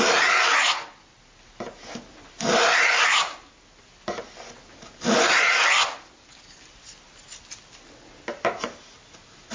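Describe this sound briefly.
Wooden molding plane cutting along the long grain of a board.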